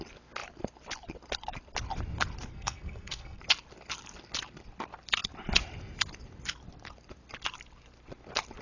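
Close-up chewing of steamed dumplings, open-mouthed, with wet mouth clicks and smacks about three times a second.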